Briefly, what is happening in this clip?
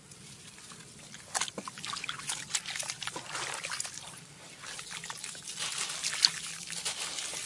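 Soaked red dirt blocks crushed and crumbled by hand in a basin of muddy water: wet crunching and squishing, with splashes and trickling as crumbs and water drop back in.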